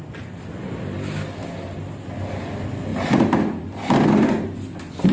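Corded electric drill driving screws through a plywood panel into a wooden boat frame, running in three short loud bursts in the second half.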